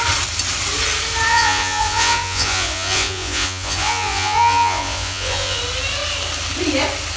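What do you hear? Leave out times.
String beans, meat and prawns sizzling as they are stir-fried over high heat in a stainless steel pot, with wooden chopsticks clicking against the pot as they toss the food. A voice is faintly audible in the background.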